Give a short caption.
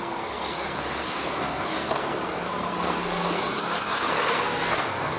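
Electric RC touring car with a 13.5T brushless motor running laps. A high-pitched motor whine rises and falls several times as the car accelerates and brakes, over steady tyre hiss.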